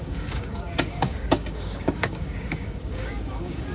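A knife chopping fish on a cutting block: a string of sharp knocks at uneven intervals, about half a dozen, bunched in the middle, with voices and market bustle behind.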